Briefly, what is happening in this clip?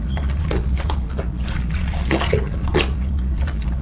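Wet squishing and crackling of lather as hands work a bar of Tone cocoa butter soap and its foam, with scattered soft clicks and pops and a steady low hum underneath.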